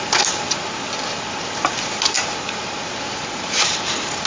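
Scissors cutting small pieces off a printed strip: three quiet snips about two seconds apart, each ending in a sharp click of the blades closing.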